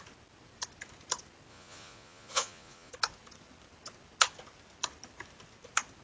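Typing on a computer keyboard: faint, irregular keystrokes, about two a second, with a short pause near the start.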